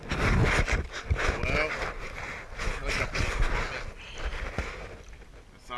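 Open-sea water sloshing and slapping around a GoPro held at the surface, in irregular noisy surges with a low rumble. A few sharp knocks come through, the first about a second in and another near the end.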